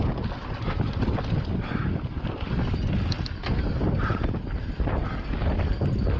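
Wind buffeting the microphone of a mountain bike's on-board camera at riding speed, over the rumble of tyres on dirt trail. Frequent short knocks and rattles come from the bike as it runs over rough ground.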